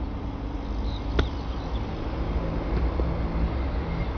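A golf club striking the ball out of a sand bunker: one short, sharp strike about one and a half seconds in, over a steady low hum.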